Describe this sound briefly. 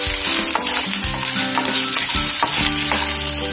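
Spices, garlic, ginger, shallots and tomatoes frying in oil in a nonstick kadai, sizzling steadily while a wooden spatula stirs them.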